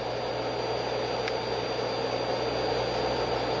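Vitronics XPM3 820 reflow oven running: a steady machine whir with a low hum, with a faint tick about one and a half seconds in.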